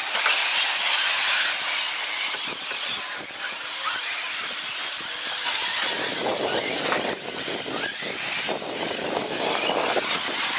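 Radio-controlled short course trucks racing on a dirt track: a continuous rushing noise of motors and tyres, loudest as a truck passes close about half a second in, then fuller and lower-pitched again from about halfway.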